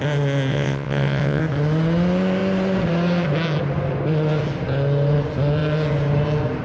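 Peugeot 306 rally car's four-cylinder engine revving hard, its note dipping and climbing again several times, rising highest about two and a half seconds in and dropping lower near the end.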